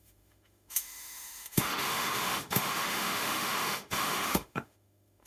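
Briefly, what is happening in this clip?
Bernzomatic hand torch on a MAPP gas cylinder.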